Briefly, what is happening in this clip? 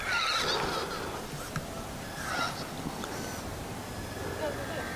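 LaTrax Teton 1/18 RC truck's small electric motor whining in short throttle bursts, its pitch gliding up and down as the truck crawls slowly over a dirt mound.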